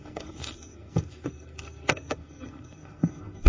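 Handling sounds as the driver's door of a Volkswagen Vento is opened and a person climbs into the seat: a few separate sharp clicks and knocks, then a loud low thump just before the end.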